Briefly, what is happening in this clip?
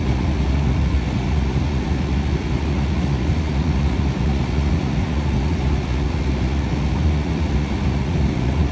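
Volvo FH 500 truck heard from inside the cab at steady motorway cruising speed: a constant low diesel engine drone mixed with tyre and road rumble. It holds steady with no gear changes or revving.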